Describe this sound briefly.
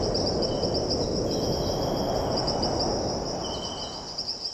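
Outdoor ambience.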